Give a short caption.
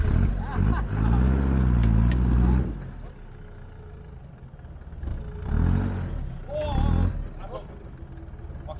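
Off-road 4x4's engine revving in repeated bursts as it climbs a muddy, log-strewn track, each burst rising and falling in pitch.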